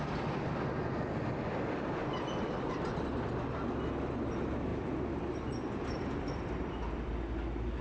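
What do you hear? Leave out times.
Highway traffic: a truck and a coach bus come closer, their engine and tyre noise rising with a steady engine note.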